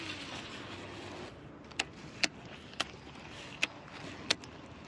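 A cast with a baitcasting reel: a whoosh, then the spool's whir falling in pitch over the first second or so. Five sharp clicks follow, spread unevenly over the next few seconds.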